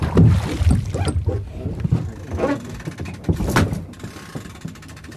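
Irregular knocks and thumps as a gaffed conger eel is hauled over the side onto a fishing boat's deck, the loudest near the start and about four seconds in.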